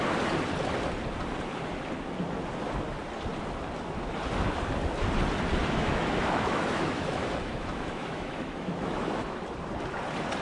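Sea surf washing on the shore, with wind buffeting the microphone; the rushing noise swells louder about halfway through.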